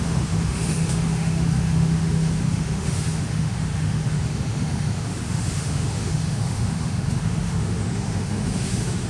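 Steady low hum of an engine running, with no change in speed.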